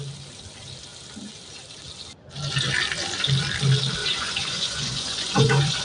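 Rohu fish steaks sizzling as they shallow-fry in hot oil in a steel kadhai. The sizzle is quieter at first, then after a brief break about two seconds in it turns much louder and crackly.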